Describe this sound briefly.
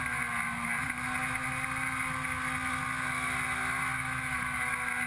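Sport motorcycle engine running hard at high revs, heard from on board the bike at speed.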